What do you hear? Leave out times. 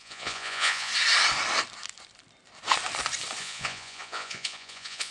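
Plastic and paper packaging of fingerboard parts crinkling and rustling as it is handled and opened.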